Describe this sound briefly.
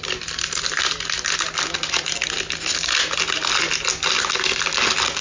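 Foil wrapper of a Panini Mosaic basketball card pack crinkling and crackling as it is torn open by hand.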